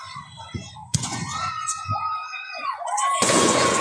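Fireworks going off: two sharp bangs about a second in, then a loud hissing crackle from about three and a half seconds, with a steady tone over it.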